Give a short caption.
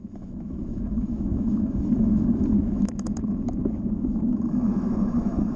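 Mountain bike setting off downhill.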